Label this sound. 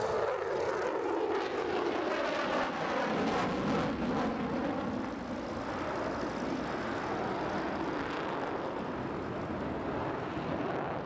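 jet engine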